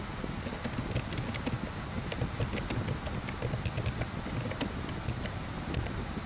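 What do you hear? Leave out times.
Computer keyboard keys clicking in an irregular run as someone types, faint, over a steady low background hiss.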